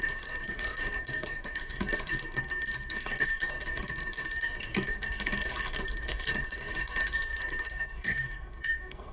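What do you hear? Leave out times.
Bar spoon stirring ice in a glass mixing glass: a continuous run of small clinks and ice rattling.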